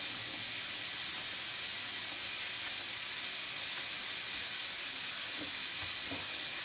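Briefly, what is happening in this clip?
Compressed air hissing steadily through an air-powered Vacula vacuum tool as it sucks old brake fluid out of a master cylinder reservoir, with a few faint knocks.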